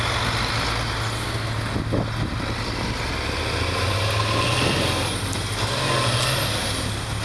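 Loaded International tandem dump truck's diesel engine pulling hard as the truck moves off, puffing black smoke under heavy throttle; the engine note shifts about three-quarters of the way through.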